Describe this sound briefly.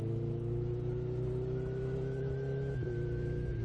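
Honda CB1000R's inline-four engine accelerating hard through the gears.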